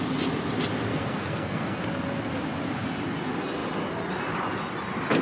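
Steady rushing background noise with a couple of light clicks, then a pickup truck door, a 2013 Ford F-150's, shut with a single sharp thud near the end.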